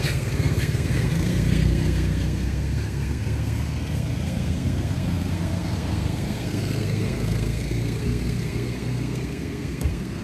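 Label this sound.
vehicle engine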